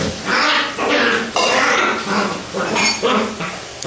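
Australian terrier vocalising in a rapid series of short sounds, about two a second, with a brief high whine about three seconds in.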